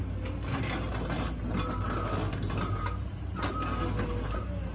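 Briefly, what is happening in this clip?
Caterpillar 315D excavator's diesel engine running steadily under hydraulic load as the machine lifts itself on its boom, with repeated metal clanks and knocks.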